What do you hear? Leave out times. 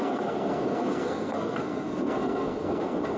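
Keikyu electric commuter train running.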